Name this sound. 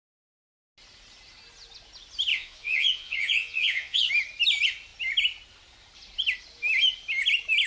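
bird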